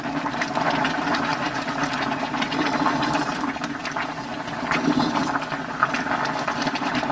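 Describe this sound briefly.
Mushroom curry simmering steadily in a blackened pot over a wood fire while being stirred with a metal spoon, with scattered sharp clicks throughout.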